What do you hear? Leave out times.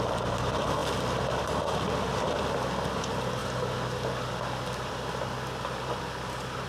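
Toyota Land Cruiser Prado four-wheel drive crawling up a steep, rocky dirt track. Its engine runs steadily and fades as the vehicle moves away, and scattered ticks and crackles come from stones and twigs under the tyres.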